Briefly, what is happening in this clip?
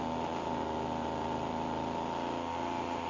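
Two-stroke brush cutter engine running at a fairly steady speed, with a few brief dips, on a test run after its stale petrol was replaced with fresh fuel and nothing else adjusted.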